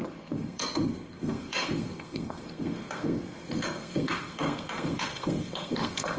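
A thick green masala paste of coriander, green chillies and gram flour being mixed by hand in a small glass bowl: a steady run of soft strokes, about three a second, with a few sharper clicks now and then.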